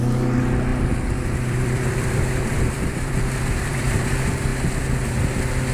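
A bass boat's outboard motor running steadily at speed under way, its hum rising slightly in pitch at the start, with wind and water rushing past. It cuts off abruptly near the end.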